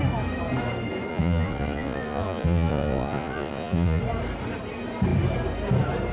Pl. Polig Montjarret, Lorient, França - Ambiance Festival Interceltique and beer
ENG: Ambience of a bar during the Festival Intercletique in Lorient (Britanny-France). While having a beer, a "bagad" passes by. Recorder: Samsung Galaxy S6 and Field Recorder 6.9.
FR: Ambiance dans un bar en plein air pendant le Festival Interceltique. Pendant la bière, un "bagad" passe par la place.
13 August 2021, 18:00